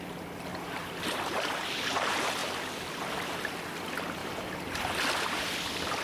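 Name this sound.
lake waves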